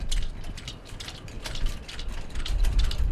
Boulevard des Émigrés, Quiberon, Frankrijk - Sailboats
The sound of the port of Quibéron - sailboats in the wind. (Recorded with ZOOM 4HN)
Quiberon, France, 15 October 2015, ~16:00